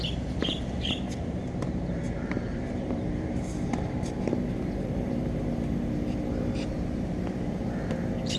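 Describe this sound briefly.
A tennis ball being hit against a practice wall: sharp pops of racket strikes.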